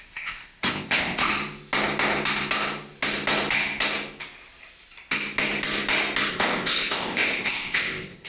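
Hammer chipping old tiles and mortar off a bathroom wall: rapid blows, about four a second, in two runs with a pause of about a second between them.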